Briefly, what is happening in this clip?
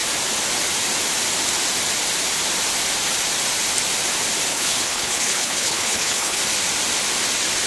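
Heavy rain falling steadily, an even hiss with no single drops or other events standing out.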